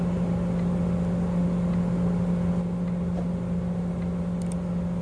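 Engine of the vehicle the camera sits in, running steadily at idle with a low, even hum, heard from inside its cab.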